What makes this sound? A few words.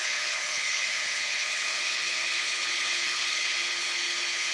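angle grinder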